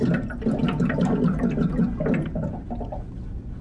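Water gurgling and glugging as it pours, with an irregular bubbling that cuts off suddenly near the end.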